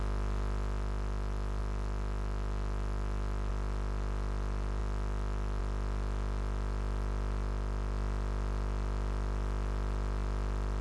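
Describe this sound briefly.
A motor vehicle engine idling steadily, a constant low hum whose speed does not change.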